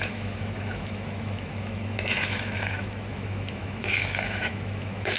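A spatula scrapes and dabs thick cake batter out of a plastic mixing bowl into a cake tin. There are a few short, faint scrapes and squelches, with a sharper click about five seconds in.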